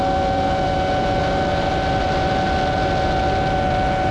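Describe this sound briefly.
Diatone Roma F4 LR FPV quadcopter's brushless motors and propellers whining steadily in flight, heard from on board, over a steady rush of air noise. Two close tones make up the whine.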